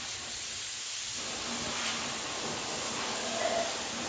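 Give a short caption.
Air-driven primer spray gun spraying water onto an engine block as a makeshift pressure washer, rinsing off oven-cleaner degreaser. A few short spurts come first.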